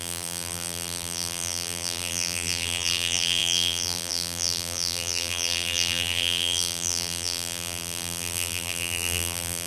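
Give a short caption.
Forest ambience of wild birds and insects calling.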